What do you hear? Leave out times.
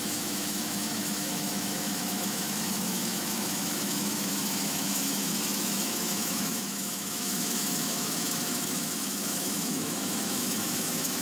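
Puffed rice (muri) making machine running: its belt-driven drum and pulleys turning with a loud, steady mechanical noise and a low hum that holds unchanged.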